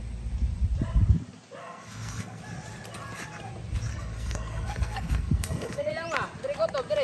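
Outdoor village sound: a rooster crowing near the end over distant voices, with a low rumble underneath and a single loud knock about a second in.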